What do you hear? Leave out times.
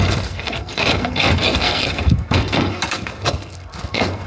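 Folding camp cot being unfolded and set up.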